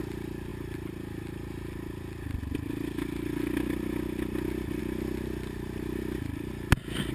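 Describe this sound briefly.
Quad (ATV) engine running steadily while riding, heard low and muffled, easing off and back on the throttle a few times.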